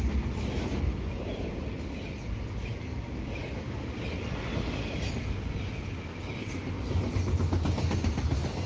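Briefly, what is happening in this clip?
Double-stack container well cars of a fast CP intermodal freight train passing close by on a tight curve.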